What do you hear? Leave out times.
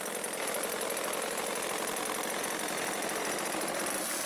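MVVS 26cc two-stroke petrol engine in a Yak 54 RC model, running on the ground with its propeller turning.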